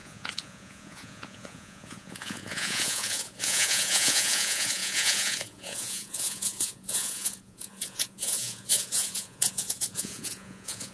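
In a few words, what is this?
coffee beans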